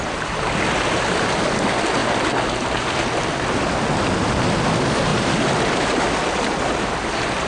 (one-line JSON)
{"title": "鐵板, Nangan Township - Sound of the waves", "date": "2014-10-14 13:49:00", "description": "At the beach, Sound of the waves\nZoom H6 +Rode NT4", "latitude": "26.14", "longitude": "119.92", "altitude": "13", "timezone": "Asia/Taipei"}